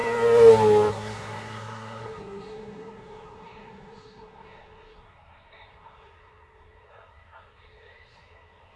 Jacksons Ln, Scarborough, UK - gold cup 2022 ... sidecar practice ...
the steve henshaw gold cup 2022 ... sidecar practice ... dpa 4060s on t-bar on tripod to zoom f6 ...